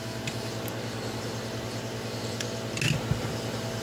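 Small handling clicks and ticks from a fishing hook and line being handled, the sharpest a single click about three seconds in, followed by a few fainter ticks, over a low steady hum.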